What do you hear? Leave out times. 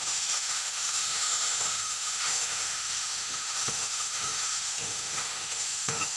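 Raw mango pieces sizzling steadily in hot spiced oil in a kadhai just after water is poured in, while a spatula stirs and scrapes through them.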